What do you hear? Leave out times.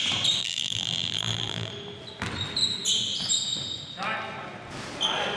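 Live basketball game sound: the ball bouncing on a hardwood gym floor, with players' voices calling out indistinctly, echoing in a large gymnasium.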